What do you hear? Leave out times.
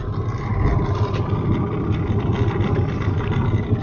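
A small boat's motor running steadily.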